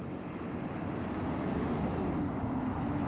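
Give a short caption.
Garbage truck engine running, speeding up and slowing down again in two long swells. Short knocks and hisses come between the swells.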